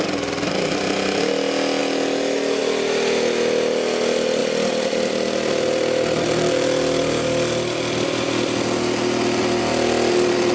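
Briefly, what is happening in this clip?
Makita JV001G 40V XGT brushless barrel-grip jigsaw running non-stop while cutting plywood along a marked line. Its tone shifts a few times as the cut goes on.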